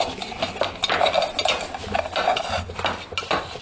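Ribbed metal food can handled on a plywood bench: irregular clinks, light knocks and scrapes of the can as a wired high-voltage ignition transformer is fitted inside it, with a sharper knock right at the start.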